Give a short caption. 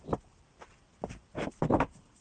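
Scattered taps, knocks and rustles of hands working a felt hat on wooden hat blocks.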